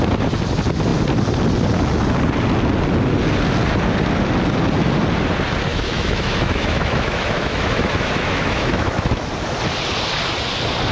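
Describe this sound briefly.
Loud rushing wind buffeting the camera's microphone as a skydiver leaves the aircraft and falls at freefall speed.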